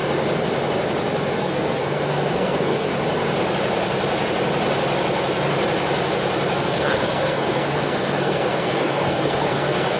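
Steady background chatter of a large crowd, with a small engine running at an even, low hum underneath.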